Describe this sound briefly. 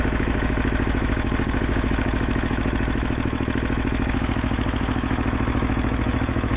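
Sears ST/16 garden tractor engine running steadily at idle.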